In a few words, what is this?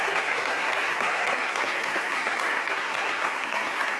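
applause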